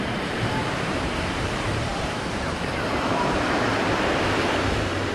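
Ocean surf washing onto a beach, a steady rush of breaking waves, with wind buffeting the microphone.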